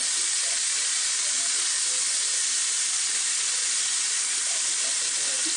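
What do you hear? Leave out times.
Food sizzling steadily in a hot pan while a utensil stirs and scrapes against it, with an occasional clink.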